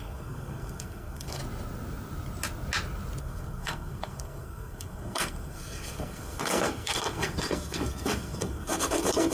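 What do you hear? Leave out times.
Thin plastic moulding being handled and flexed: scattered light clicks and taps.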